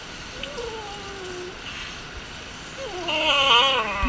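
Small dog whining while being bathed: a falling whine about half a second in, then a louder, wavering whine near the end.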